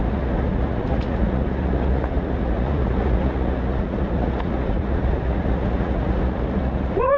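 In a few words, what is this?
wind noise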